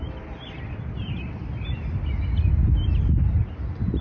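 Outdoor ambience: a low, irregular rumbling noise that swells and peaks about three seconds in, with small birds chirping faintly throughout.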